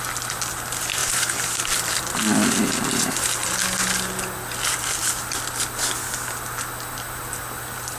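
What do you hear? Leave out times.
Paper sandwich wrapper crinkling in the hands in quick light crackles, with chewing.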